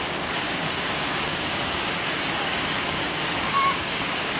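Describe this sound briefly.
Heavy rain falling steadily, an even hiss of downpour on the gravel yard and trees.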